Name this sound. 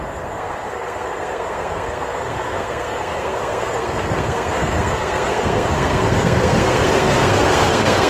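freight train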